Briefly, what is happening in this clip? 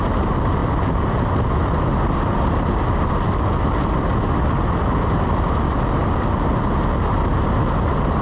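Cessna 172 engine and propeller running steadily in flight, heard as an even, unchanging noise mixed with rushing air.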